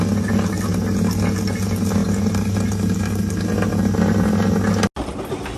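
Kitchen tap running steadily, its stream splashing onto a cat sitting in the sink, with a steady low hum under the water. It cuts off abruptly about four and a half seconds in, leaving quieter outdoor background.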